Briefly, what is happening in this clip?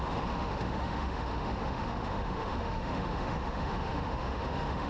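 Steady wind and road noise from riding a Honda Lead scooter through a road tunnel, with the scooter's engine and the surrounding car traffic running underneath.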